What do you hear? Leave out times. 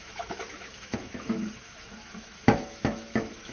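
Kitchen tap running steadily into a sink while dishes and utensils are handled.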